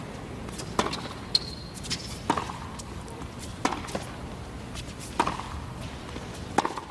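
Tennis rally: a ball hit back and forth with rackets, sharp strikes about every one and a half seconds, with the ball's bounces on the court between them.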